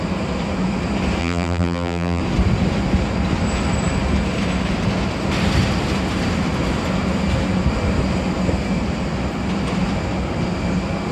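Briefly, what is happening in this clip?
Steady jet aircraft noise across the apron: a low hum with a faint whine on top.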